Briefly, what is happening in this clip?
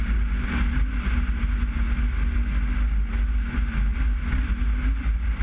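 Skoda Forman car driving at a steady pace, its engine running evenly under a heavy low rumble of road and wind noise.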